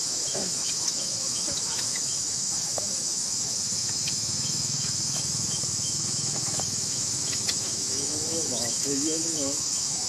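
A steady, high-pitched chorus of insects droning without a break. Near the end a short wavering call rises and falls over it.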